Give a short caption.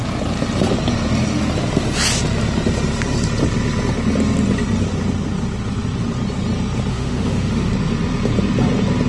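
A JCB 535-140 telehandler's diesel engine running steadily as the machine drives, its pitch rising and falling a little with the throttle.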